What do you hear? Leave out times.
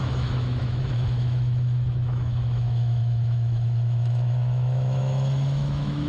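Racing saloon or sports car engine running hard at a steady high pitch.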